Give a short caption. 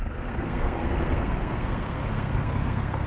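Tram under way.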